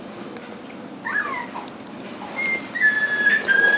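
Westie puppy whining: two short falling whines, then longer high, nearly level whines from about halfway in.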